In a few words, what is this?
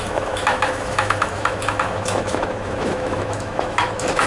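hand tools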